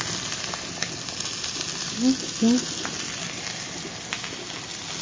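Matrinxã fish sizzling on a grill over a wood fire: a steady hiss with scattered pops and crackles. A voice makes two short murmured syllables a little past two seconds in.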